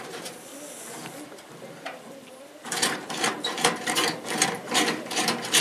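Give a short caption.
A metal C-clamp being worked by hand onto the galvanized sheet-metal edge of a feeder.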